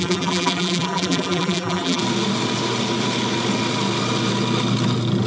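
Curtis GSG 3BLK commercial bulk coffee grinder running, its motor and burrs grinding whole beans on a coarse setting: a loud, steady hum with a grinding rush.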